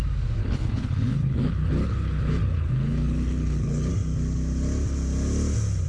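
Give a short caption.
ATV engine running under way on a muddy trail.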